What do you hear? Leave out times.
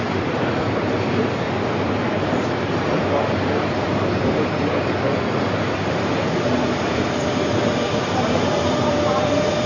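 Steady assembly-line machinery noise on a factory floor: a constant hiss and hum with faint steady whines.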